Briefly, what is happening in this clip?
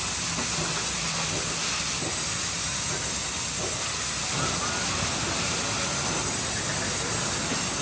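Sawmill band saws running and cutting boards: a steady, dense machine and cutting noise at a constant level.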